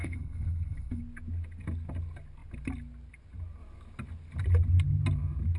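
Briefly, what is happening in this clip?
A steady low rumble aboard a bass boat, with scattered clicks and knocks.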